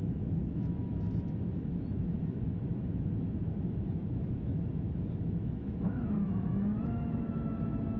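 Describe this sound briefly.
Steady cabin roar of an Airbus A350-1000's Rolls-Royce Trent XWB engines and the airflow, heard from inside during the climb.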